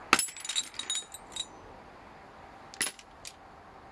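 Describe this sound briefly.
Steel sockets clinking and rattling against one another as a hand rummages through a plastic crate of them.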